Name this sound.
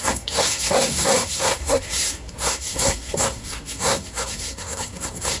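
pencil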